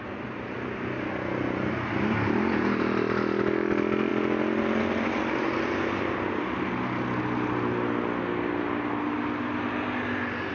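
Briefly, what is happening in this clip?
Road traffic passing close by: cars and motorcycles going by with tyre noise and engine hum.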